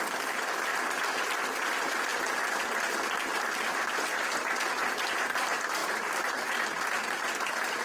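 Audience applauding, many hands clapping steadily.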